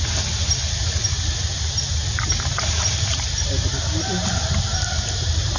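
Outdoor ambience: a steady low rumble with a faint high chirp repeating about twice a second, and a few faint distant animal calls near the middle.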